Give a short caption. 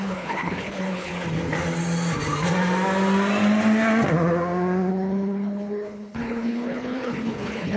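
Rally cars taking a hairpin one after another, each engine revving hard and climbing in pitch through its gears as it accelerates away, the pitch dropping at each upshift.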